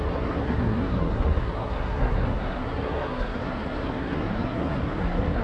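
Steady wind rumble on the microphone, with traffic passing on the street.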